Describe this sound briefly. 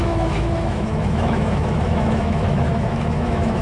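The 1928 Lombard dump truck's engine running under way with a dense, steady low rumble, heard from inside the open cab.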